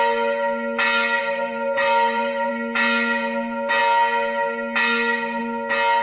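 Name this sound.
church bell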